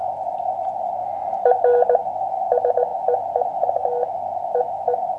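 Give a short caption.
Morse code from a QCX 80 m CW transceiver over steady receiver hiss.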